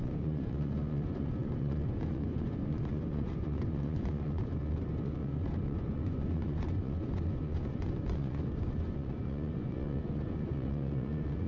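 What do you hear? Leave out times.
Airbus A319's IAE V2522-A5 turbofan engines at takeoff thrust during the takeoff roll, heard from a cabin window seat beside the wing.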